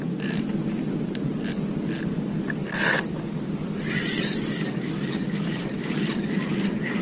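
Steady low rumble of wind and water around a fishing kayak, with a few sharp clicks and knocks from gear on board between about a half and three seconds in. A fluttering hiss of water against the hull follows.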